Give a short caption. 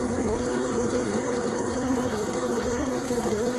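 Richpeace two-head CNC leather sewing machine stitching.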